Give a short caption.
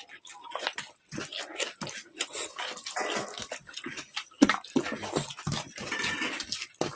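Two people eating panta bhat (rice soaked in water) by hand from steel plates: wet squelching and slurping of the watery rice, with many short, irregular clicks and smacks.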